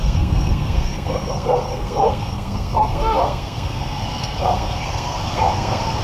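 Low rumble of wind and tyres from a bicycle rolling along a concrete sidewalk, with a dog barking a few times in the distance, mostly between one and a half and three and a half seconds in.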